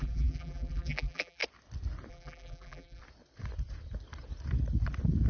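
Hoofbeats of a horse trotting on the lunge over a loose chip arena surface, with a few sharp clicks a little before one and a half seconds in.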